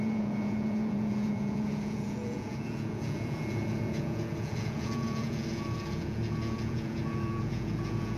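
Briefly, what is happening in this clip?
Heavy diesel farm machinery of a silage corn harvest running steadily.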